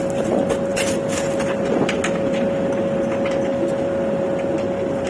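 Scattered small clicks and ticks of hand-assembly hardware: an Allen key working a screw at a corner joint of a dining-table frame. A faint steady hum runs underneath.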